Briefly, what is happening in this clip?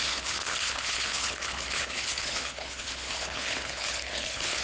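Paper bag being crinkled.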